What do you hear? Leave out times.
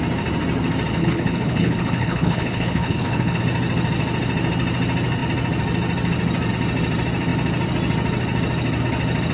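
IFB Senorita WXS front-loading washing machine running mid-cycle: a steady, unchanging mechanical hum and vibration, a low drone with a few constant whining tones above it.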